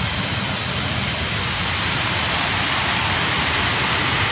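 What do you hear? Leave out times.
Steady rushing of a waterfall, an even roar of water with no breaks.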